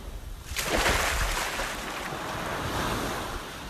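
Ocean surf: a wave breaks about a second in with a sudden loud wash, which then slowly ebbs away.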